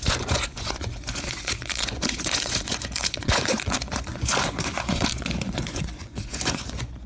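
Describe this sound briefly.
Wrapper of a 2018 Topps Heritage Minor League baseball card pack crinkling and tearing as it is opened by hand.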